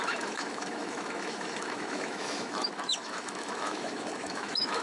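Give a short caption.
Sea water sloshing and lapping against a boat's hull.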